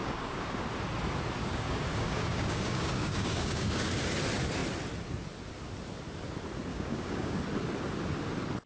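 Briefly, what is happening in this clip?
Stormy weather ambience.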